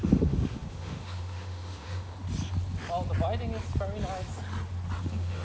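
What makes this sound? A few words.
dog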